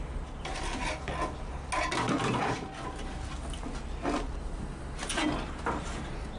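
Metal clanks and scrapes from handling an air conditioner's copper-aluminium radiator coil against its sheet-steel frame: a few separate knocks, the strongest about two and a half seconds and five and a half seconds in.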